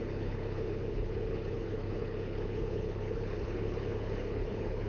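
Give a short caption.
A tractor engine running steadily.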